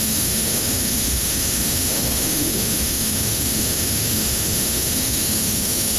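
Wind blowing: a steady, even hiss with an uneven low rumble underneath.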